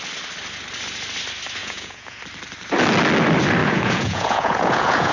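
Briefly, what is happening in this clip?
War-film battle sound: scattered crackling shots.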